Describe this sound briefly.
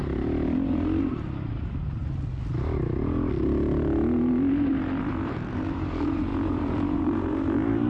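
Motocross bike engine being ridden hard, heard close up from on the bike. Its pitch repeatedly climbs and drops as the throttle opens and closes and the gears change.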